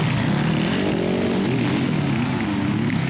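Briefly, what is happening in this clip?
Sidecar motocross outfits racing, their motorcycle engines revving hard on the dirt track. The engine pitch rises and falls again and again as they accelerate and pass.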